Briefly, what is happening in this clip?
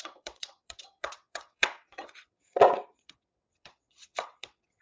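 Chef's knife chopping carrot and sweet potato on a hard cutting board: a series of sharp, irregular knocks.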